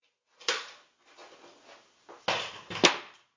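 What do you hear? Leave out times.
Power grinder working a steel pipe.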